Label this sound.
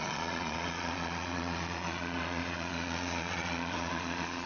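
yarder engine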